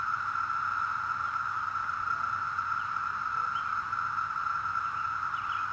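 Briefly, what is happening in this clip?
Massed chorus of 17-year periodical cicadas (Brood XIII) calling from the trees: one steady, unbroken shrill drone at a single pitch, with faint short chirps scattered above it.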